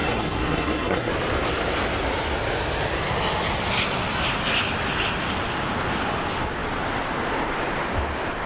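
Boeing 787-8 airliner on final approach passing low overhead, its Rolls-Royce Trent 1000 turbofans giving a steady, loud jet rumble and hiss.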